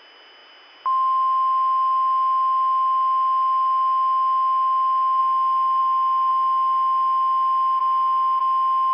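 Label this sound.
emergency alert tone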